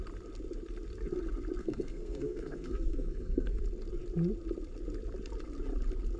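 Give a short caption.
Underwater ambience heard through a submerged camera: a steady low rumble and muffled water noise, with a few sharp clicks.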